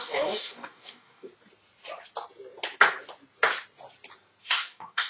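Table tennis players between points: a short breathy burst at the start, then a string of about seven irregular sharp taps and knocks.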